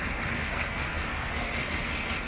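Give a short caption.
Ship's engine running steadily: a constant low rumble and hum under a broad wash of noise.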